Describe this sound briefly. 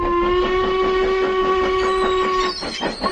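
Toy train set.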